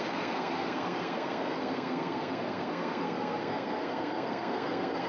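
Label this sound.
subway train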